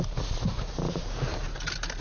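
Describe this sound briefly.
Camouflage clothing fabric rubbing and shifting against a body-worn camera and its microphone.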